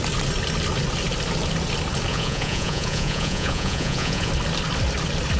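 Tap water pouring in a stream into the plastic wash tub of a twin-tub washing machine as it fills, a steady splashing rush.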